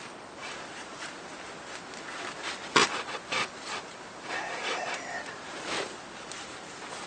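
Light metal scraping and small clicks of a hand tool being turned by hand in a bolt hole in the front of an Isuzu C240 diesel block, with two sharper clicks a little past a third of the way in.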